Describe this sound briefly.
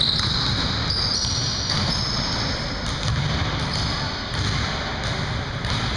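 Basketball game on a hardwood gym floor: balls bouncing, footsteps running and short high sneaker squeaks, echoing in a large gym hall.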